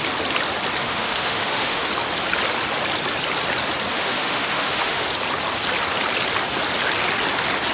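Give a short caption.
Shallow river rushing over rocks close by, with a small, wide stepped waterfall pouring behind it: a steady, unbroken rush of water.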